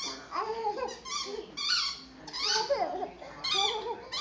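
A dog whining and yipping in play: a quick string of short, high-pitched cries whose pitch bends up and down.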